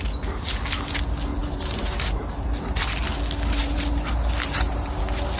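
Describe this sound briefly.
Footsteps crunching and rustling through frosted dry fallen leaves: many irregular short crackles over a low steady rumble.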